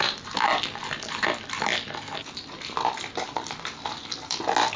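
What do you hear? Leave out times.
Welsh corgi chewing raw chicken.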